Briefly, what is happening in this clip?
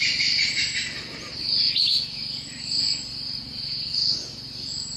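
Insects chirping in a high, evenly pulsing trill that runs on steadily, with a few brief extra chirps standing out a couple of times.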